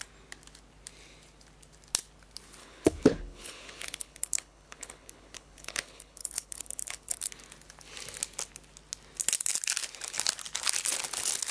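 Plastic wrapping being torn and peeled off an album by hand: scattered crinkles and clicks, a dull thump about three seconds in, then steady, louder crinkling of the plastic over the last three seconds.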